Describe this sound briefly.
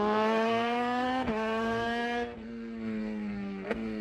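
A 2018 BMW S1000RR's inline-four engine, heard from the rider's seat, revving up and easing off in repeated long sweeps as the bike accelerates and slows. A few sharp clicks cut through the note.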